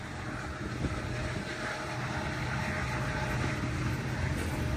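Diesel freight locomotive approaching, its engine a low steady rumble that grows slowly louder.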